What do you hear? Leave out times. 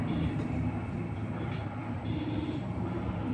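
Cabin noise inside a moving electric bus: a steady low hum from the electric drive under an even rush of road noise.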